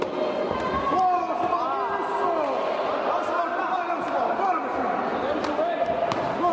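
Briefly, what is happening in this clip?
Overlapping shouting voices around a kickboxing ring throughout, with a few sharp thuds of gloves and kicks landing.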